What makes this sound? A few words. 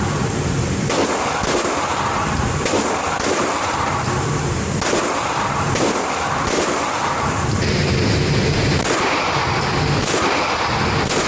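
gunshot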